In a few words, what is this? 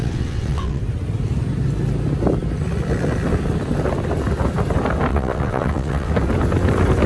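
vehicle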